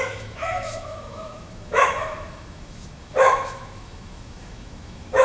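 A dog barking several times, with the barks spaced a second or more apart and the last three louder than the first two.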